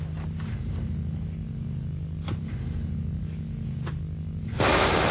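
Scattered single gunshots over a steady low hum. About four and a half seconds in there is a louder rushing blast lasting about a second.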